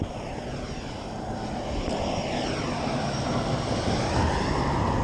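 A truck passing on the road alongside, its engine and tyre noise swelling over several seconds with gliding pitch sweeps as it goes by. Two sharp clicks, one near the start and one about two seconds in.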